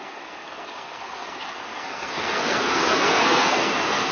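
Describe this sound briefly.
Small ocean waves washing up on a sandy beach.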